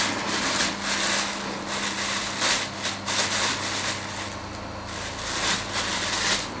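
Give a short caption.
A plastic carrier bag crinkling and rustling in irregular bursts as a cat plays in it.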